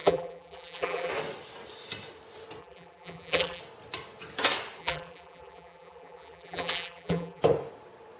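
Homemade wooden lever-and-block flange tool at work on a thin aluminium wing nose rib: a series of short wooden knocks and metal scrapes as the rib edge is pushed through and bent against the wood.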